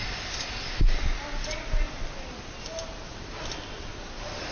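Computer mouse clicking, about five sharp clicks roughly a second apart, with a soft low thump about half a second in.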